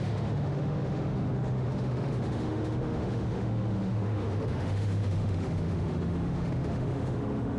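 Dirt-track stock cars racing: several engines running hard at once, very loud and steady, their pitches shifting as the cars go round the oval.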